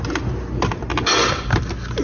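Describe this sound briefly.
Scattered plastic clicks and rattles of door wiring connectors and clips being handled and pushed into place.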